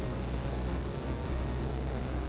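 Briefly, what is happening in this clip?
Camera drone's propellers heard close up.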